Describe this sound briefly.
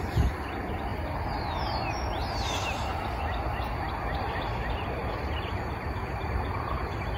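Outdoor ambience.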